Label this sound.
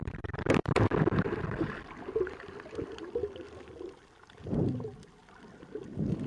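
water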